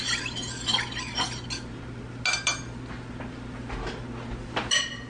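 Metal spoon stirring in a ceramic mug, clinking quickly against the sides for about two seconds, then a few separate, louder ringing clinks of metal on crockery.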